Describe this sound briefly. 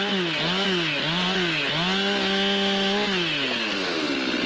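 Stihl MS 391 two-stroke chainsaw delimbing hardwood: the engine revs up to full throttle for each short cut and drops back toward idle between them, over and over.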